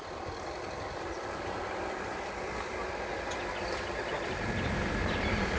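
A motor vehicle's engine running, growing gradually louder, with a deeper hum coming in about four and a half seconds in.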